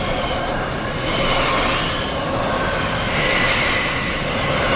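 A steady rumbling, rushing noise with faint wavering high tones over it.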